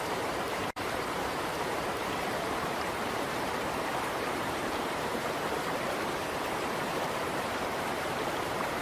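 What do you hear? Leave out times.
Steady, even rushing noise like a stream or rain, unchanging throughout.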